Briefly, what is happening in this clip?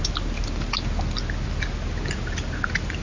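European badger feeding at the ground close by: irregular small crunching and clicking sounds of chewing.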